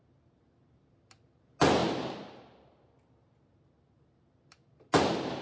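Two rifle shots from a 7.62 Galil Ace SAR, about three seconds apart. Each sharp report rings on for about a second in an indoor range booth.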